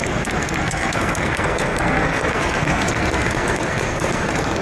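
Audience applauding, many scattered hand claps at a steady level.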